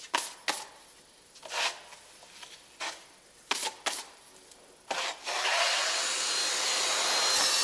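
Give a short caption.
A wide steel broad knife scraping ready-mixed filler across a wall in a run of short strokes.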